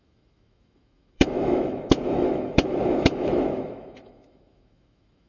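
A burst of gunfire hitting a bulletproof car's side window, heard from inside the cabin. It starts suddenly about one and a half seconds in: four sharp cracks over about two seconds amid continuous rattling noise, then it fades out over the next second or so.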